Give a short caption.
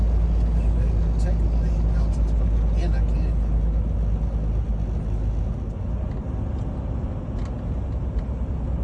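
Steady low rumble of a semi truck heard from inside its cab while cruising at highway speed: engine drone with road and wind noise.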